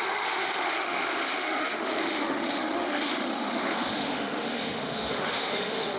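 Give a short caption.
Radio-controlled L-39 Albatros model jet flying overhead. Its engine whine swells and falls in pitch as it passes, fades while it is farther off.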